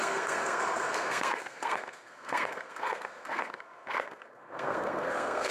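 Airsoft guns firing: a string of about nine sharp, irregular pops over two to three seconds, between stretches of a steady rushing noise.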